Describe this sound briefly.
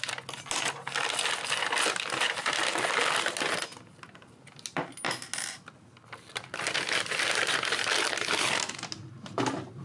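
Paper and cardboard packaging rustling and crinkling as a brown paper envelope is taken from a small box and opened by hand, with sharp clicks and clatters of small hard items, AA batteries and a metal pin, set down or dropped on a wooden tabletop.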